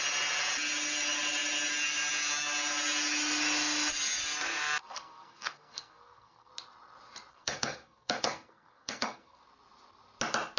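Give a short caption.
Table saw ripping a wooden board, a steady loud cutting noise over the motor's hum.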